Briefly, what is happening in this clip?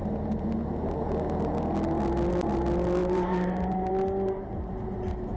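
Car engine accelerating.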